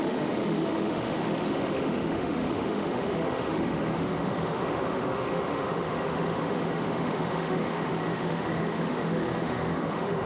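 SRN4 hovercraft's four Proteus gas turbines and propellers running in a loud, steady drone, heard inside the flight deck. A faint high whistle joins in near the end.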